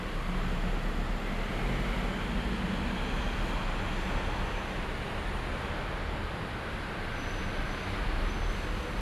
Schwäbisch Gmünd, Deutschland - Parking garage of a shopping center
The parking garage of the shopping center "City Center" in the early afternoon.
Schwäbisch Gmünd, Germany